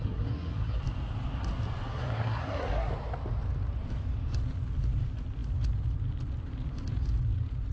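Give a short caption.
Wind buffeting the microphone of a camera riding along on a bicycle.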